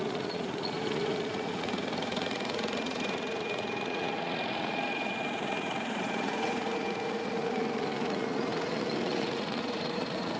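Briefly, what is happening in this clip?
M1 Abrams tanks on the move: steel tracks clattering without a break, with the whine of the gas-turbine engines drifting slowly up and down in pitch.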